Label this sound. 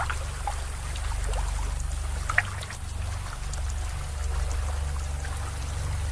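water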